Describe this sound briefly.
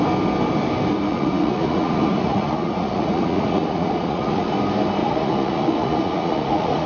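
Metro-Cammell electric multiple unit pulling away and running, heard from inside the car.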